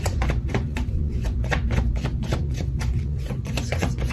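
Deck of cards being shuffled by hand: a dense run of faint clicks.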